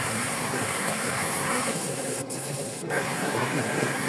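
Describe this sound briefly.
Fishing vessel's engines and deck machinery running steadily and loudly, with a hissing rush over the top, while tuna are brailed from the net into the hold.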